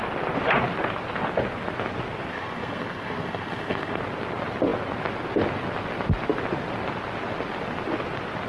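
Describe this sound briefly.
Steady hiss of a worn 1931 optical film soundtrack, crackling, with scattered clicks and pops.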